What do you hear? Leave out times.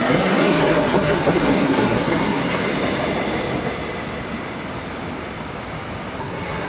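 Korail Line 1 electric commuter trains running on the tracks, wheels on rail.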